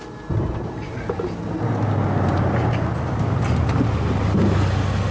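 A car engine running, coming in about half a second in and growing slightly louder as the car draws up. A couple of dull knocks sound near the end.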